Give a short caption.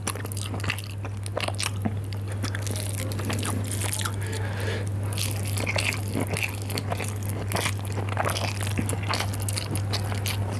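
Close-miked chewing and mouth sounds of a person eating soft instant noodles, with wet squishing as fingers grab handfuls of noodles from the tray. A steady low hum runs underneath.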